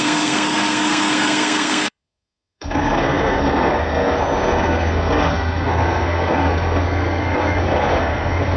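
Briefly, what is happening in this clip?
Countertop blender motor running at full speed, chopping a whole green pepper, with scattered clicks of the pieces against the jar.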